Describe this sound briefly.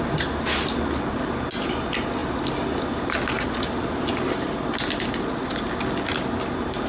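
Snow crab legs being snapped and cracked apart by hand, with close-up chewing of crab meat. Short sharp cracks and clicks come at scattered moments.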